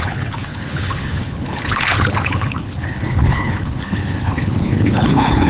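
A rooster crowing in a long held call near the end, over a low hum that grows louder; a single short thump about three seconds in.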